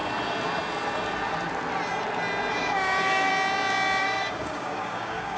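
Crowd noise with air horns blowing. One long horn chord of several notes holds for about a second and a half past the middle.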